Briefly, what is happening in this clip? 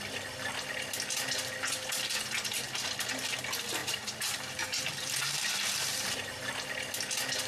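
An egg frying in hot oil in a frying pan: steady sizzling with dense crackling spatter, swelling louder a few times.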